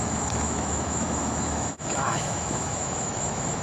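Steady, high-pitched chorus of insects chirring over outdoor field ambience. There is one sharp click about half a second in and a brief gap in the sound about halfway through.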